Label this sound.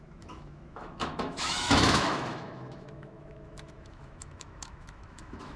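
power drill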